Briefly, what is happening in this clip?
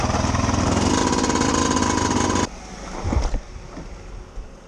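Yamaha YZ125 two-stroke dirt bike engine running at low revs on a slow ride.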